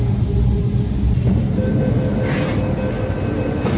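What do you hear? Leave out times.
Namma Metro train running, heard from inside the passenger car: a steady low rumble of wheels on track.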